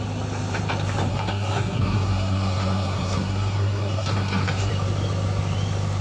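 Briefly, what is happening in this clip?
Diesel engines of a JCB backhoe loader and a Mahindra 575 DI tractor running steadily as the backhoe digs earth and dumps it into the tractor's trolley, with scattered knocks and clatter from the bucket and falling earth and stones.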